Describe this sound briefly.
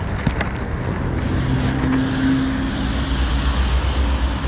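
Riding a bicycle through town traffic: a steady low rumble of wind and road noise on the bike-mounted microphone.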